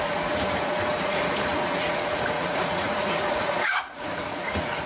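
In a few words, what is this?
vacuum cleaner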